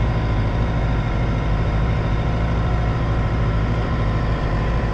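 Tractor engine running steadily under load while pulling a tillage implement through the field, heard from inside the cab.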